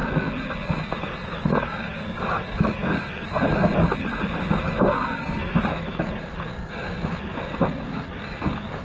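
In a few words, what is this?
footsteps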